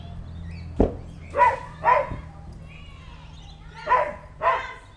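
A dog barking four times, in two pairs of quick barks, after a single sharp thump about a second in.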